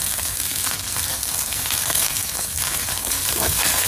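Egg fried rice stir-fried in a wok over high heat: a steady sizzle full of small crackles as the grains dry and pop, with the rice being stirred and tossed against the pan.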